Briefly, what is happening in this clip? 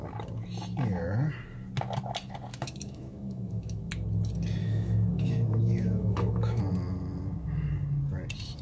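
Small clicks and taps of wire leads and crimp terminals being handled and fitted into a plastic power-strip housing. Under them runs a man's low wordless voice that wavers in pitch.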